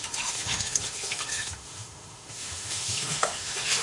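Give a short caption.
Chicken stock poured from a carton into a stainless steel stockpot, the liquid splashing into the pot. It comes in three pours.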